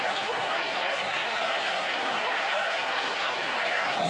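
Arena crowd noise during a stoppage in an NBA game: a steady hubbub of many voices at once.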